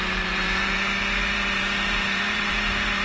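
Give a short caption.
The Rotax engine and propeller of a powered parachute running steadily at flying power, with wind rushing over the microphone.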